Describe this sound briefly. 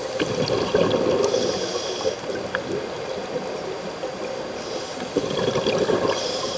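Scuba diver's regulator breathing heard underwater.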